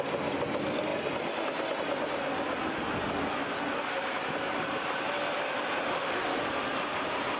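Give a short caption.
Heavy diesel machinery running steadily: a tipper dump truck unloading dirt and a Shantui crawler bulldozer moving on its steel tracks pushing dirt.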